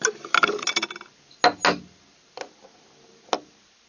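A scatter of light clicks and knocks from a small steel hinge and a wooden board being handled and set in place on a bench. The two loudest are sharp clicks about a fifth of a second apart, about two seconds in, with a couple of faint taps after.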